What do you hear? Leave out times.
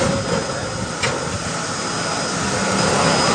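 Nickel Plate Road 765, a Lima-built 2-8-4 Berkshire steam locomotive, standing in steam: a steady hiss and mechanical hum with a thin high whine, with faint voices behind.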